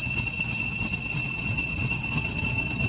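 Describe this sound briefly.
Cicada chorus: a steady high-pitched drone that holds one pitch without a break.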